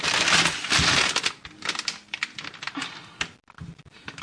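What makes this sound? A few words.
wrapping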